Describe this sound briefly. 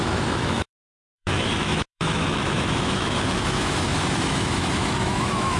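Steady rushing noise of wind on the microphone over the distant running of light aircraft engines on a grass airfield.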